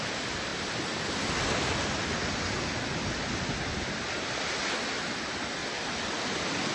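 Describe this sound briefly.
Small waves breaking and washing up a sandy beach.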